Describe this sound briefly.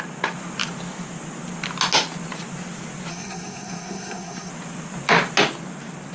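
Plastic pistol-grip RC transmitter being handled.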